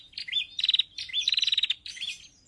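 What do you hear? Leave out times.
Female prenjak (ashy tailorbird) calling in fast, dry chattering runs of high notes, over and over.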